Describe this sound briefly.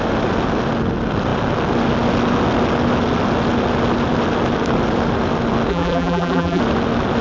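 Motor and propeller of a Precision Aerobatics Extra 260 model aerobatic plane in flight, heard from a cheap keyfob camera taped under the fuselage: a steady drone with a hum-like tone over a dense rush of noise.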